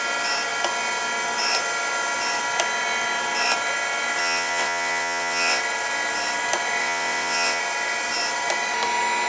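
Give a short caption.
Surface grinder running: a steady whine from the wheel spindle.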